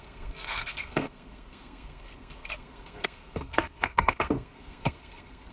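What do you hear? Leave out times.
Socket ratchet running cap-head bolts into a transfer case.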